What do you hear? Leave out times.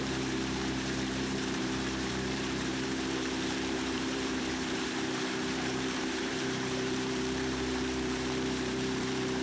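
A motorboat engine running steadily at an even pitch.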